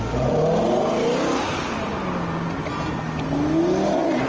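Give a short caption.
High-performance car engines revving hard and accelerating away, their pitch rising and falling through the revs and gear changes. Most of it is a BMW M3 of the E92 generation, whose 4.0-litre V8 revs through several rises.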